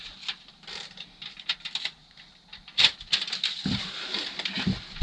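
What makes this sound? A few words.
foil insulation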